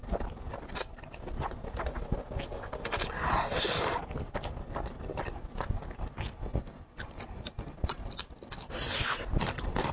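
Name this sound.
eating noodles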